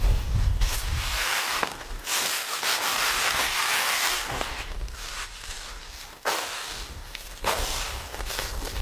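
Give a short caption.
Dry bean pods and chaff rustling and crackling as they are shaken and tossed in a round woven winnowing sieve. This is hand winnowing of threshed beans, the beans settling while the chaff lifts away. It comes in several long bouts of shaking with short pauses between them.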